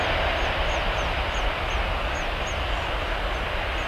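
Distant jet airliner's engines giving a steady rushing roar that eases off slightly, with a small bird chirping repeatedly over it, about three short chirps a second.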